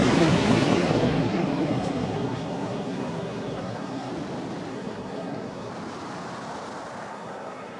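Ocean surf rushing up a sandy beach, a steady wash of noise that slowly fades.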